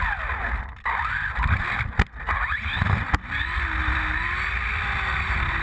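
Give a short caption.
Electric motor and gears of a Losi Mini-T RC truck whining, the pitch rising and falling as it speeds up and slows down, over a constant rumble of the small tyres on asphalt, heard from a camera riding on the truck.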